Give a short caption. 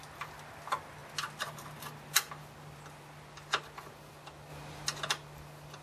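A small 3/8 spanner clicking on a bolt head and the metal engine cover as the cover bolts are undone.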